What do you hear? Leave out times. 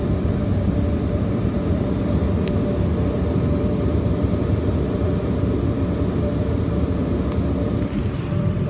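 Car cabin rumble as the car drives slowly out of an automatic car wash bay and across the lot.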